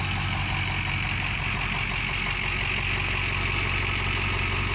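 Pickup truck's turbo-diesel engine idling steadily, a constant low hum with no change in pace.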